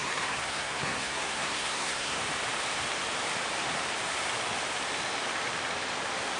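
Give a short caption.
Ocean surf: waves breaking and washing in a steady rush.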